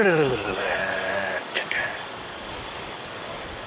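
A person laughing for about the first second and a half. The laugh starts high and slides down in pitch. After it come a single click near two seconds in and a faint steady outdoor background.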